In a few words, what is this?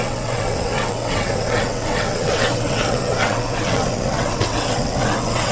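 butane torch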